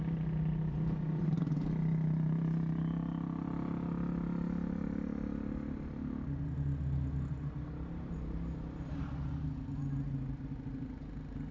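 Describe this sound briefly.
Car driving in traffic, heard from inside the cabin.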